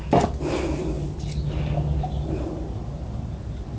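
A single sharp knock from handling paint pots a third of a second in, followed by faint handling and scraping sounds as paint is scooped from a pot with a stick, over a low steady room hum.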